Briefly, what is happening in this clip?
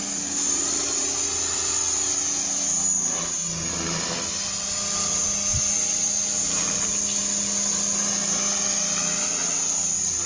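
Electric Align T-Rex 500 Pro DFC radio-controlled helicopter in flight: a high-pitched motor and gear whine with rotor-blade hum.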